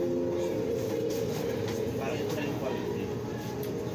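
Busy restaurant room noise: indistinct voices over a steady background hum, with a few held tones running through it.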